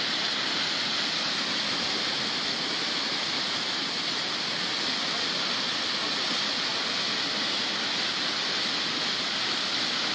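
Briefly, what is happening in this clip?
Steady loud rushing of a muddy flash-flood torrent surging down a river channel.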